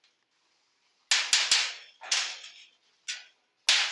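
Hammer blows on a sheet-metal piece, working its folded edge down: a few separate strikes from about a second in, then a quick run of strikes near the end, each with a short metallic ring.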